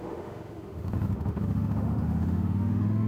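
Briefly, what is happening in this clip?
1988 Yamaha Virago 1100's air-cooled V-twin engine under way, its carburettors freshly synchronized. The engine note rises and falls in pitch.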